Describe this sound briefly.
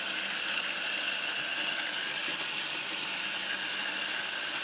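Homemade mini corn sheller.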